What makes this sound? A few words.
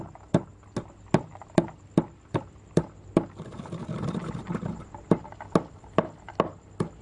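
chopping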